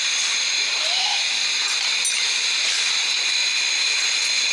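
A steady hiss with a few faint high whining tones running through it, and a couple of light clicks about two seconds in as the wooden ladle is worked in the stainless-steel pot of broth.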